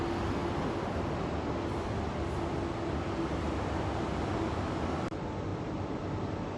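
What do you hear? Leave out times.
Steady outdoor background noise with a faint low hum.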